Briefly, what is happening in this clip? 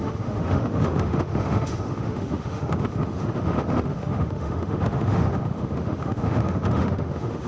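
Indian Railways passenger train running along the track: a continuous rumble and clatter of wheels on rails, with wind buffeting the microphone and a thin steady whine throughout.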